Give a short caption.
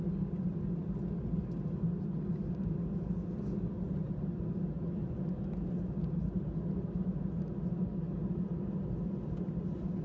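Airbus A320 cabin noise while taxiing: a steady low hum from the jet engines at idle, with a few faint ticks and rattles.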